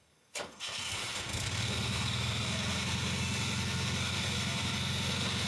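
Air-cooled Volkswagen 40 hp flat-four engine powering a log splitter, starting about half a second in and settling within a second into steady running.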